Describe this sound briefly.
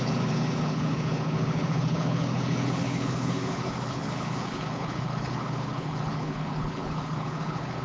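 Class 68 diesel-electric locomotive running with its train.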